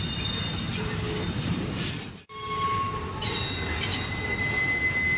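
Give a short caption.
Double-stack intermodal freight cars' wheels squealing against the rail as the train rounds a tight 45-degree curve: several steady high-pitched squeals that shift and overlap, over the low rumble of wheels on track.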